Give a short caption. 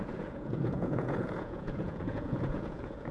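Longboard wheels rolling over pavement slabs: a continuous rolling rumble broken by frequent clacks as the wheels cross the joints.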